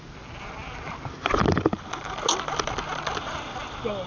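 Baitcasting reel and rod being handled: a quick rattle of clicks with a knock about one and a half seconds in, then a single sharp click about a second later.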